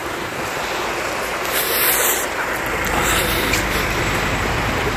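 Street traffic noise with wind rumbling on a handheld phone's microphone; the low rumble grows stronger about three seconds in.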